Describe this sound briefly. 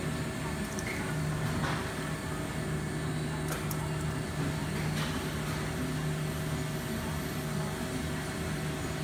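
Automatic horizontal band saw running with a steady hum while its vise feeds a bundle of square steel tubing forward under the raised blade.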